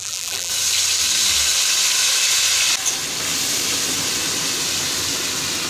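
Ginger-onion-garlic paste hitting hot mustard oil in a kadai: a loud sizzle that starts suddenly, easing a little about three seconds in as the paste is stirred with a spatula.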